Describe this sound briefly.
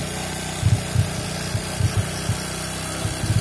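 Honda Supra X 125's single-cylinder four-stroke engine idling, with irregular short low thuds over a steady hum. The engine is one that has run short of oil, and the mechanic suspects a worn cam chain tensioner or loose valve clearance.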